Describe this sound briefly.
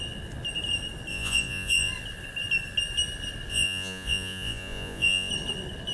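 A continuous high-pitched insect-like trill, wavering slightly, over a fainter steady lower tone, with scattered sharp clicks throughout.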